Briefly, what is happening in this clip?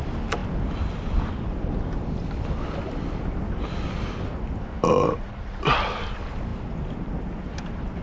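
Wind buffeting the microphone on a small aluminium boat in choppy water.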